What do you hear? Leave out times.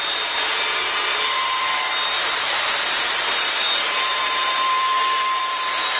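Evolution Rage table saw running at speed with a steady high whine.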